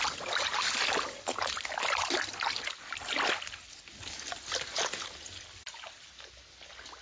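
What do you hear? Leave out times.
Water sloshing and trickling in irregular bursts as a hand net is swept through a shallow, muddy stream and lifted out, dripping.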